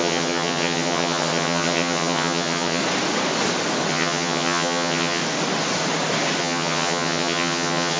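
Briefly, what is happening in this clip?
A Planeta sheetfed offset press line, modified to print metal sheets, running: steady, loud machine noise with a faint constant hum under it.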